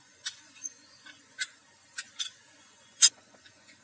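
Scattered sharp ticks and clicks, about half a dozen, the loudest a little before the end, from a stainless steel pan of boiling amchur water with jaggery just added, stirred with a steel ladle.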